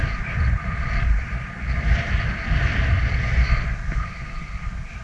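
Wind buffeting a head-mounted camera's microphone as a skier descends, an uneven low rumble, over the steady hiss of skis running through deep powder snow.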